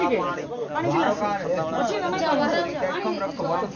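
Several people talking at once, their voices overlapping in a steady chatter.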